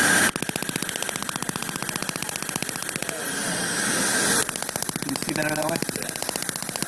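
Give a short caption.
Waterlase iPlus erbium dental laser firing on a tooth: a rapid, even train of sharp pops over a steady hiss.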